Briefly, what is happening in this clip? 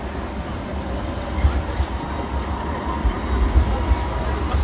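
Sydney light-rail trams (Alstom Citadis) passing slowly on street track.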